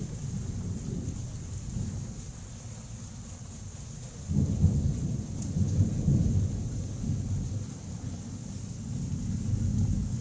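Heavy rain falling on a concrete courtyard, with low rumbles of thunder throughout; a louder roll of thunder sets in about four and a half seconds in.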